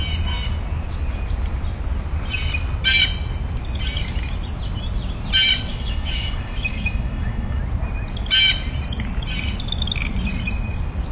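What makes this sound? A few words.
bird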